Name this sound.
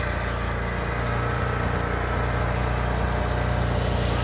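lawn tractor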